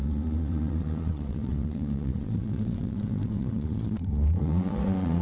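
BMW E36's engine heard from inside the cabin, running steadily under way. About four seconds in, the revs briefly rise and fall.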